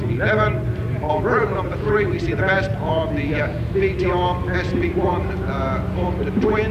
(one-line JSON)
{"title": "Silverstone Circuit, Towcester, United Kingdom - British Superbikes 2000 ... practice", "date": "2000-07-02 10:10:00", "description": "British Superbikes 2000 ... pratice ... one point stereo mic to minidisk ...", "latitude": "52.07", "longitude": "-1.02", "altitude": "152", "timezone": "Europe/London"}